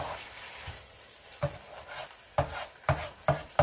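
A faint frying sizzle in the first second, then about five light knocks and taps of kitchen utensils against cookware in the last two and a half seconds.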